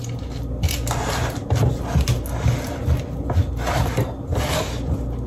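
Silicone spatula scraping and dabbing a chocolate mixture over a layer of biscuits in a springform pan, with irregular soft knocks as it meets the biscuits and the pan's rim.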